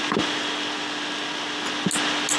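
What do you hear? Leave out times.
Scattered clicks of a computer mouse and keyboard, about a dozen.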